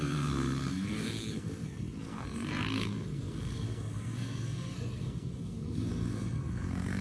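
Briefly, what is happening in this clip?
Several dirt bikes accelerating away from a race start and riding past one after another, engines revving hard.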